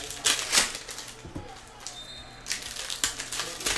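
Foil wrapper of a Panini Hoops basketball card pack crinkling and tearing as the pack is opened by hand, in several short bursts.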